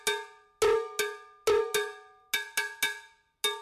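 Large cowbell (mambo bell) struck with the tip of a drumstick: about ten short metallic strokes, mostly in pairs, each ringing out briefly.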